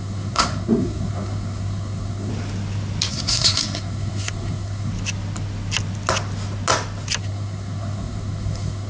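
Eggshell cracking into fragments as it is pressed onto a lacquer-coated board with fingertips and a small metal rod: a few sharp small cracks, a quick cluster of them about three to four seconds in and several more around six to seven seconds in.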